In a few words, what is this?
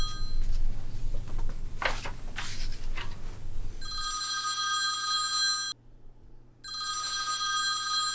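telephone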